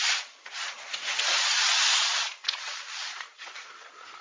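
Blue plastic pry tool (spudger) scraping along the seam between a laptop LCD panel and its thin plastic bezel, breaking the adhesive tape seal. It comes as scratchy strokes: a short one at the start, a longer and louder one in the middle, then fainter ones.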